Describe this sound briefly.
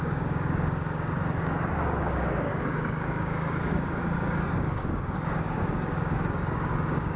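Motorcycle engine running steadily while being ridden along the road, under a loud, even rush of wind noise on the microphone.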